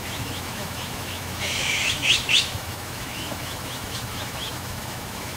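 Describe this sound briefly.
Azure-winged magpies calling.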